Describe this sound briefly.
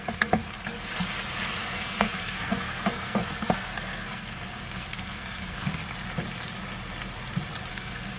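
Tofu steaks sizzling steadily in oil in a frying pan.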